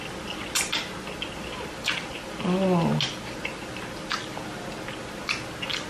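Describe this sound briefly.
A person eating spicy noodles: wet mouth clicks and smacks scattered through the chewing.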